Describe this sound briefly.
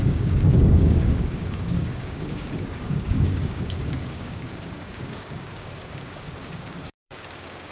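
Rain-and-thunder ambience.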